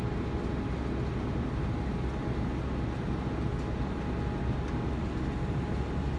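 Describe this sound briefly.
Volvo B13RT tri-axle coach under way, heard from inside: a steady low engine and road rumble with a hoover-like whine that holds one pitch.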